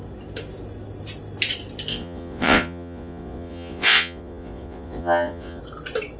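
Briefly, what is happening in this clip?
Eggs being cracked into a Thermomix bowl.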